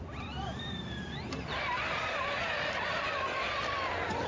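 Battery-powered ride-on toy carriage driving. A rising whine comes near the start, then steady running noise from its electric motor, gearbox and plastic wheels.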